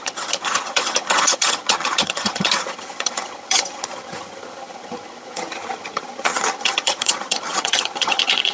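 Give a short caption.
Quick, irregular clicking and ticking of a screwdriver turning out and lifting away the small screws of a MacBook Pro's aluminium bottom case, in sped-up footage. The clicks come in clusters with brief pauses between screws.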